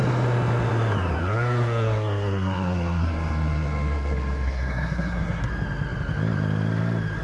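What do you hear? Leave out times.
Vehicle engine accelerating through the gears.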